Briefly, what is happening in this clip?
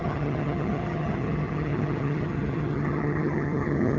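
Seoul Subway Line 6 train with a Mitsubishi IGBT-VVVF inverter running between stations, heard inside the car: a steady rumble of wheels on rails.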